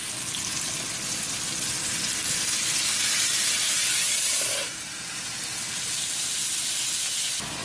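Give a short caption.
Pork belly and chopped green onion sizzling and frying on a round griddle pan over a gas flame, stirred with a wooden spatula.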